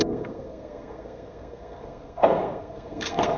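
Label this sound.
airsoft pistol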